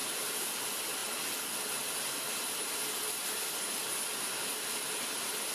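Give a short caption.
F-22 Raptor's jet engines idling: a steady rush of noise with a high, constant turbine whine that never changes.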